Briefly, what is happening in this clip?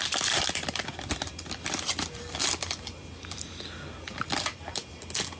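Plastic wrapper of a basketball-card cello pack being torn open and crinkled.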